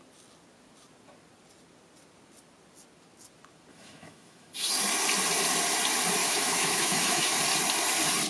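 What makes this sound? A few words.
water tap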